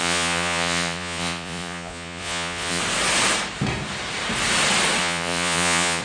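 A pleated woven cloth set with small metal plates is swished and rustled by hand as it is spread and twisted. The rustling rises and falls in repeated swells of a second or so each, with a few faint clicks.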